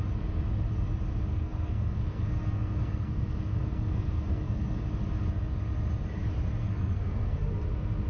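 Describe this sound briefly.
Wheeled excavator's diesel engine running with a loud, steady rumble, heard from inside the cab as the machine drives along the road.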